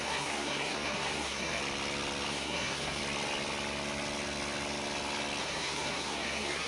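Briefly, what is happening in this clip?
Diesel tractor engines of an Eicher 557 and a Swaraj 855 running steadily while hitched back to back in a tractor tug-of-war.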